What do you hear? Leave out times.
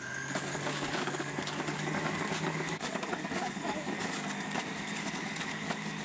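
Electric centrifugal juicer running, its motor whining steadily while it shreds carrots pushed down the feed chute.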